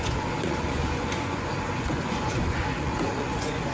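Busy street-food shop ambience: a steady low rumble with several short, sharp clinks scattered through it.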